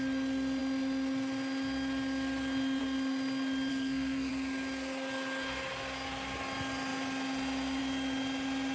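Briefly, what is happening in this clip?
Small canister wet/dry shop vacuum running steadily with a constant-pitch motor hum, its hose nozzle sucking up dog hair and debris from a concrete floor.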